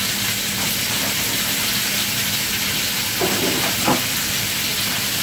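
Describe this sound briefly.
Food sizzling steadily in a pan on the stove, an even rain-like hiss.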